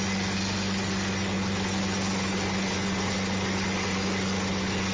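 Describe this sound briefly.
Truck-mounted DTH drilling rig running under load while drilling, its diesel engine and air compressor giving a loud, steady drone over a dense rushing noise.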